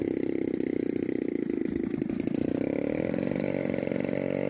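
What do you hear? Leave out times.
DLE 35 RA single-cylinder two-stroke petrol engine of a Hangar 9 Beaver model plane running on the ground, revved up and down on the throttle.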